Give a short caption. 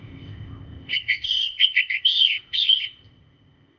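Orange-headed thrush singing.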